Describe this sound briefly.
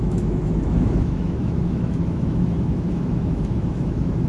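Steady low roar of an airliner's passenger cabin at cruise altitude: engine and airflow noise heard from inside, with a few faint clicks.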